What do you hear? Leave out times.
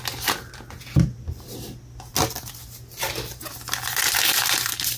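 Foil wrappers of Bowman Chrome baseball card packs being torn open and crinkled by hand.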